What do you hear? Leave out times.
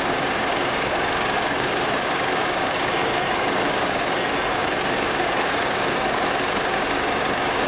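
Steady running noise of cars idling on the road.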